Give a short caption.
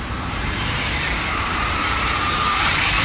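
Slow-moving road traffic with vehicle engines idling and running steadily.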